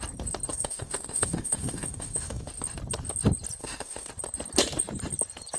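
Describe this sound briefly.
A hiker's footsteps, walking at a steady pace on a mountain vehicle road: a continuous run of short scuffing steps.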